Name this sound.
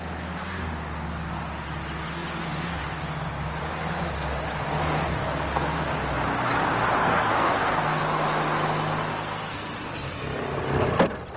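jeep engine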